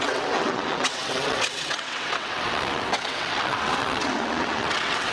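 Roller hockey in play: a steady din of inline skate wheels and players on the rink floor, broken by about five sharp clacks of sticks and puck, roughly one a second, with faint indistinct voices.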